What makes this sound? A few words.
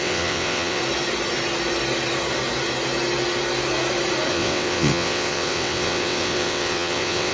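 motor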